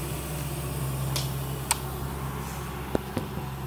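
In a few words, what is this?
street sweeper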